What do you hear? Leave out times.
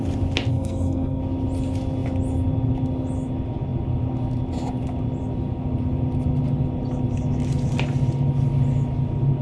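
Light clicks and small squeaks of plastic zip ties and wire being handled, with two sharper clicks, over a steady low hum.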